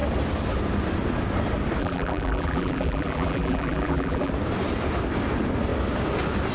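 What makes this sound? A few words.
freight train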